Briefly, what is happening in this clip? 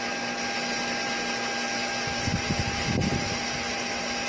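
Steady electrical whir of a Philips Lumea Precision Plus IPL hair-removal handset, with a high pitched tone in the hum.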